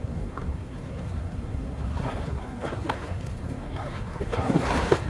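A hooked rock flathead thrashing and splashing at the water's surface as it is played in against the rocks. The splashes are irregular and grow, and they are loudest from about four and a half seconds in.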